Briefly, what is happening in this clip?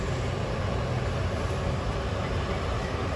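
Steady low outdoor rumble throughout.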